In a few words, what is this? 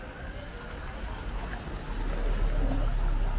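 car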